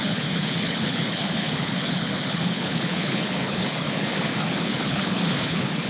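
Large ocean waves breaking and whitewater washing up a sand beach, heard as a steady, even rush of surf with no single crash standing out.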